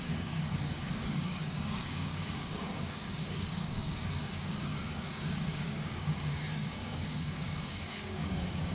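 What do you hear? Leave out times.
LM-9060 100 W CO2 laser cutting machine running as it cuts 1 mm leather: a steady hiss, with a low hum beneath it.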